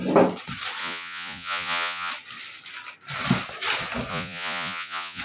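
Unpacking noises: plastic wrap and a cardboard carton rustling and scraping as they are handled, with a few dull knocks as the box is moved and lifted.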